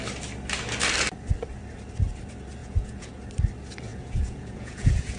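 Burger-bun dough being shaped by hand on a floured board. A short rustle about a second in as a dough ball is set down on the sheet-lined baking tray, then quiet, dull thuds about every three-quarters of a second as the dough pieces are picked up and pressed.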